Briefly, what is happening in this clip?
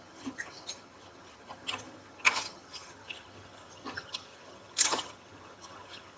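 Hands handling a laptop's internal plastic parts and cables: a few faint scattered clicks and scrapes.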